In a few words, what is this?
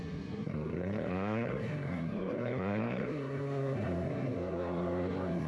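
motorcycle exhaust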